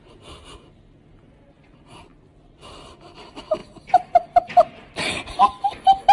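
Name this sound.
laughter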